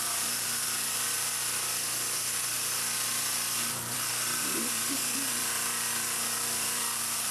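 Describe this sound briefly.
Small flap-wheel sander on an electric bench motor running steadily with a low hum, its abrasive flaps hissing against a carved wooden figure to soften its sharp edges and clean dirt off the ridges.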